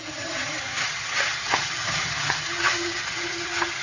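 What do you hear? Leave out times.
Rice and vegetables sizzling as they are stir-fried in a non-stick frying pan, with a plastic spatula scraping and clicking against the pan.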